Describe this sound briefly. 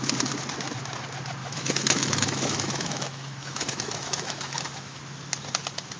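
Domestic pigeons bathing in a tub of water.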